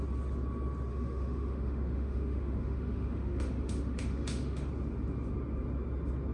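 Steady low rumble of room background noise, with a quick cluster of five or so sharp clicks about three and a half seconds in.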